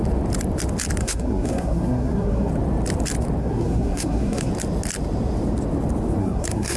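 Plastic 3x3 puzzle cube being turned by hand, giving quick runs of sharp clicks as it goes through a solving sequence, over a steady low rumble.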